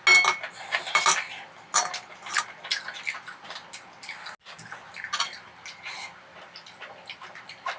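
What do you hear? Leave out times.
Metal spoon clinking and scraping against a large dark pan as fried rice is scooped up, with small sharp clicks throughout.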